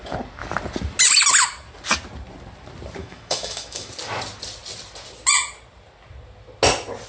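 A rubber squeaky toy ball squeaks as a small dog bites it: one loud squeak about a second in and a shorter one about five seconds in. A sharp knock follows near the end.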